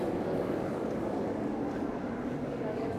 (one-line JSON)
{"title": "Brugge, België - Brugge station", "date": "2019-02-16 10:50:00", "description": "At the Bruges station. Passengers are in a hurry : sound of the suitcases on the cobblestones. Entering into the station, intense reverberation in the reception hall. A person explains what to do to tourists. Walking to the platforms, intercity trains upcoming. Supervisors talking and some announcements.", "latitude": "51.20", "longitude": "3.22", "altitude": "9", "timezone": "Europe/Brussels"}